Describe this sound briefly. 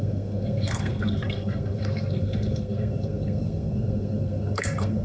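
Milk pouring from a carton into a bowl in a faint, steady trickle over a low steady hum.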